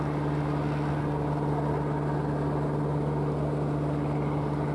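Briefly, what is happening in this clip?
A steady, unchanging low engine hum with a constant drone.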